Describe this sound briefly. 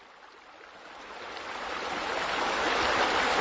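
Steady rush of running water, like a stream or fountain.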